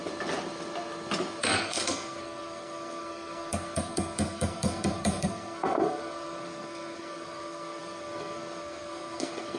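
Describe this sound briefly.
Workshop sounds: a steady electrical hum, with scattered clicks and knocks as things are handled.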